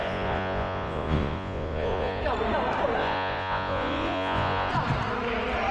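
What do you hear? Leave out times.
Players' voices in a large gym hall.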